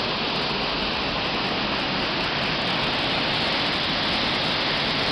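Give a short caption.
Waterfall.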